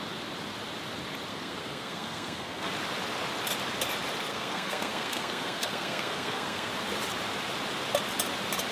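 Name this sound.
stream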